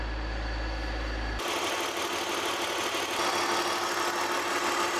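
BMW E46 330i's inline-six idling steadily. About one and a half seconds in, the sound changes abruptly from a low hum to a brighter, hissier idle with a steady tone.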